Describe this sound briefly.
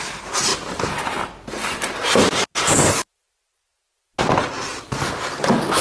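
Handling and knocking noises from a large cardboard TV box and its packaging being worked open: scattered knocks, bumps and rustles.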